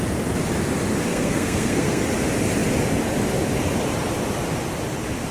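Ocean surf breaking hard on a sandy beach: a steady rushing wash of waves that swells toward the middle and then eases a little.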